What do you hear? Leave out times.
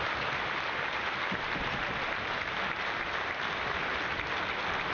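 Large audience applauding steadily in a standing ovation.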